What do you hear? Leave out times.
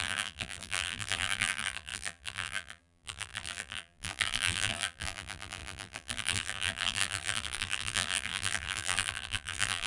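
Continuous typing on a Magicforce 68 mechanical keyboard with Outemu Brown switches, a tactile Cherry MX clone, and its stock keycaps: a dense clatter of key presses.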